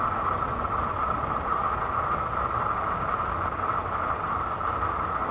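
Twin-engine jet airliner flying high overhead: a steady, distant engine rumble with a steady hiss.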